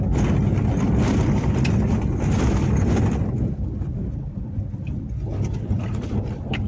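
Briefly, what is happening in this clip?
Inside the cab of a Nissan Navara pickup rolling slowly over a gravel road: a steady low rumble of engine and tyres.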